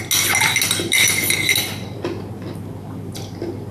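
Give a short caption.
Metal spoon stirring in a ceramic mug, clinking and ringing against its sides in two spells of quick clinks.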